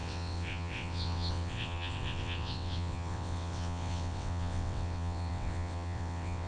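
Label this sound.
birds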